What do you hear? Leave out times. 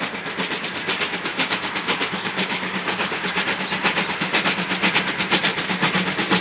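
Steam locomotive hauling a goods train, its exhaust chuffing in a rapid even beat over the run of the wheels on the rails.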